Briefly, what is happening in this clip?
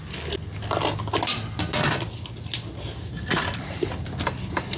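Machete blade scraping, prying and cutting at a plastic bucket wedged inside set concrete, with irregular cracks, knocks and scrapes as the plastic mould is broken free of the cast stove.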